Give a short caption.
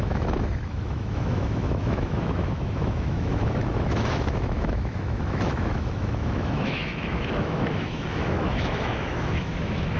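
Wind buffeting the microphone on a speedboat running at speed over open water, over the steady drone of its engine.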